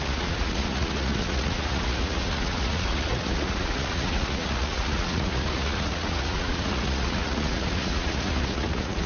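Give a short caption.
A bob sliding at speed down an ice bobsleigh track: a loud, continuous rushing and rumbling of the sled on the ice, with wind against the sled-mounted camera.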